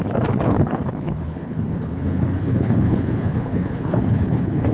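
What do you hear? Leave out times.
Two-cylinder 24 hp MRS-24 boat mud motor running steadily under way, its low hum heard through heavy wind buffeting on the microphone.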